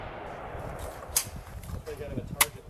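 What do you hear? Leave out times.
Armalite AR-180 rifle in 5.56×45 mm fired in slow single shots.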